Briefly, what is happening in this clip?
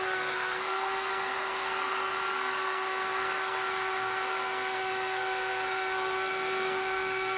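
Handheld router with a chamfer bit running at full speed as it routs a chamfer along the edge of a board, a steady high whine.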